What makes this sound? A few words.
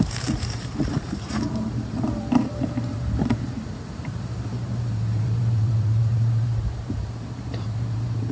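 hum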